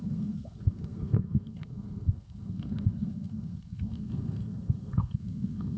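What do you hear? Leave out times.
Underwater sound picked up by a submerged camera.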